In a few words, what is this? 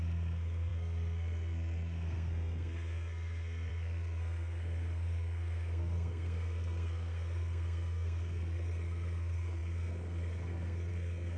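road train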